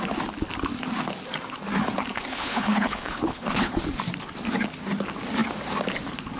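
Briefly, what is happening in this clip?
Draft horse chewing hay up close: rhythmic crunching and crackling of dry hay in its mouth.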